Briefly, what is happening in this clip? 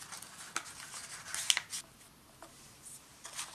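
Origami paper being folded and creased by hand: irregular crisp rustles and crinkles.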